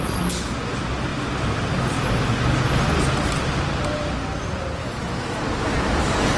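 Bugatti Chiron's quad-turbocharged W16 engine idling: a steady low rumble.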